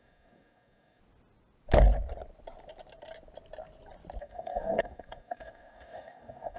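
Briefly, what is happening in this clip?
Speargun fired underwater.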